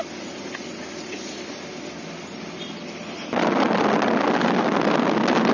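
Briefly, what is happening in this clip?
Steady road and engine noise from a moving vehicle.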